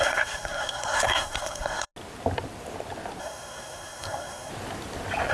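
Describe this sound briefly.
Underwater handling noise.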